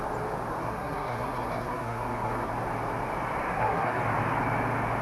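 Diesel engine of an approaching High Speed Train (InterCity 125) power car working under power: a steady low drone with a hiss of running noise, growing a little louder about three seconds in.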